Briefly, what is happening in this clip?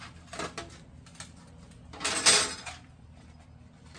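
Hammer blows on sheet steel, folding over the edge of a ribbed steel repair strip.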